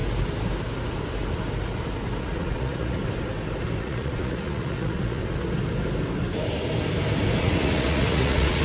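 Automatic soft-touch car wash working on a car, heard from inside the cabin: a steady rushing of water and foam over the windshield and body. About six and a half seconds in it grows louder and brighter as the cloth brushes sweep across the windshield.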